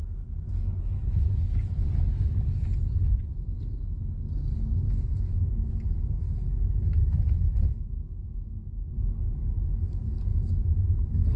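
Car engine and tyre rumble heard from inside the cabin while driving along a narrow road. It is steady and deep, easing briefly about eight seconds in.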